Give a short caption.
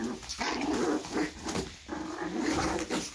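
Three-week-old puppies vocalizing as they wrestle in play.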